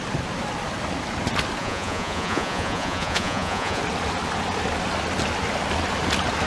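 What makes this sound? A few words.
creek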